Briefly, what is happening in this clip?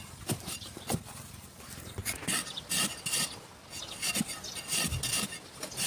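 Long metal digging bar with a scoop end being driven into dry, hard soil: a run of separate sharp strikes and scrapes as a hole is dug.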